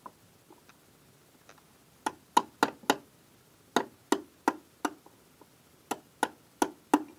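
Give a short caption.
Hammer striking a steel chisel to cut a notch in a wooden board.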